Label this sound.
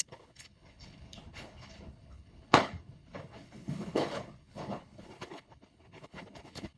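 tape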